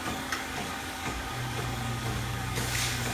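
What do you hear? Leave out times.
Milking parlor machinery running.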